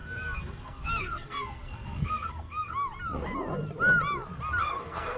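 Animal calls: a rapid series of short, high, arched chirping calls, several a second, with a rougher, lower noise joining about three and a half seconds in.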